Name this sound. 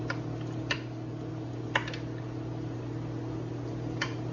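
spoon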